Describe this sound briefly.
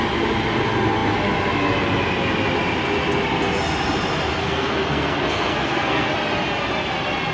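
Class 323 electric multiple unit pulling away along the platform: a steady rumble of wheels on the rails with a faint, thin whine that slides in pitch, fading a little as the train draws away.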